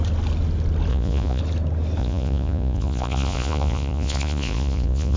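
Steady low hum under a wash of wind and water noise around a fishing kayak while a hooked fish is reeled in, with a few faint splashes in the second half as the fish nears the surface.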